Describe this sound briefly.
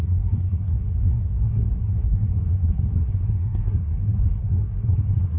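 Steady low rumble of a moving car, heard from inside the cabin.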